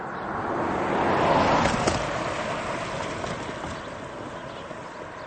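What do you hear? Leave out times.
A car passing on a wet, slushy road.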